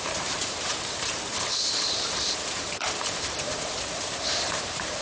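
Snow being packed and patted by hand, with a pug sniffing and stepping in loose snow. There are faint scattered crunches and soft hisses, and one sharp click about two and a half seconds in.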